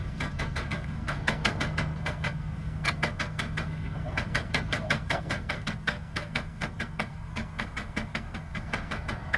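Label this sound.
wok spatula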